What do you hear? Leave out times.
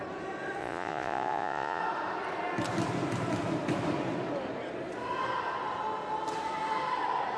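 Repeated sharp hits of badminton rackets on the shuttlecock, echoing in a large sports hall, over a steady murmur of voices.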